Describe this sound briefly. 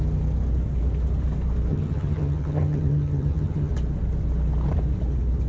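Fishing boat's engine running with a steady low drone.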